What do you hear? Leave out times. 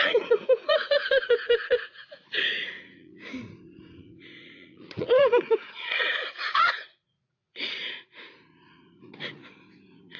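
A voice making a quick run of about ten short pulsed cries.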